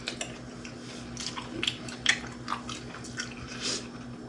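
A person chewing toast: soft, irregular crunching and small mouth clicks.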